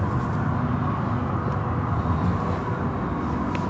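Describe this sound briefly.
Automatic car wash running, heard from inside the car's cabin: a steady wash of noise from water spray and soft-cloth strips rubbing over the glass and body.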